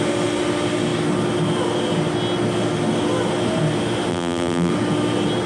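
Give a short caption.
CNC router spindle running with its bit cutting into a wood sheet, together with the rush of the dust-extraction hose at the cutting head: a steady hum and high whine over a rushing hiss.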